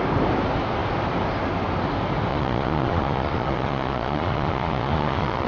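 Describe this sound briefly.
Airbus A330-300 airliner's twin Pratt & Whitney PW4000 turbofans at takeoff thrust just after liftoff.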